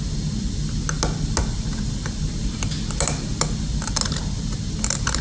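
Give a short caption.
A steel hand cutting instrument scraping and chipping at a plastic typodont molar during a cavity preparation. It makes irregular sharp little clicks, sometimes in quick clusters, over a steady low hum.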